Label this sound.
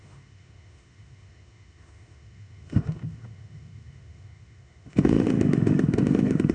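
model airplane engine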